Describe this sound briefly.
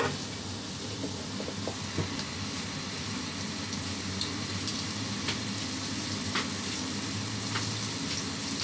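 Shrimp, green chilies, garlic and ginger sizzling steadily in a hot nonstick frying pan, with scattered sharp knocks of a wooden spatula against the pan as the food is stirred.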